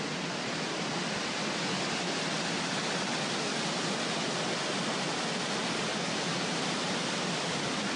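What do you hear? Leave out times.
Firehole Falls on the Firehole River.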